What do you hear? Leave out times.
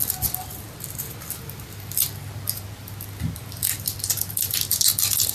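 Kinder Surprise egg's foil wrapper crinkling and tearing as it is peeled off by hand.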